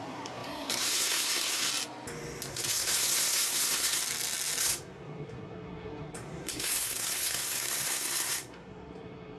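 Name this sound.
MIG welder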